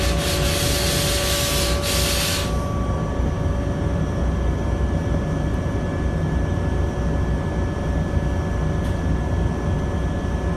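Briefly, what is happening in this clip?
Cabin of a JR West 123 series electric railcar at a standstill: a steady hum with several fixed tones from the car's onboard equipment.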